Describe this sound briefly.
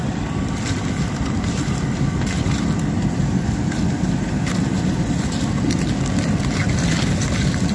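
Heavy trucks' diesel engines running at a distance, a steady low rumble, with a couple of short knocks.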